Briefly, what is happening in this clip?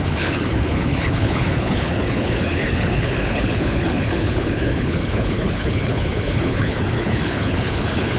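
Freight cars of a long CP freight train rolling past on steel wheels: a steady rumble with a sharp click or clank now and then as the wheels cross the rail joints.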